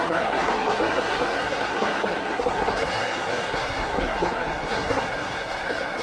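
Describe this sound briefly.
A JR E233-7000 series electric commuter train passing close by, its wheels clattering over rail joints and points.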